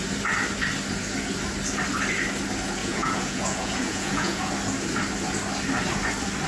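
Aquarium water circulating: a steady watery hiss with small irregular splashes over it, and a low steady hum underneath.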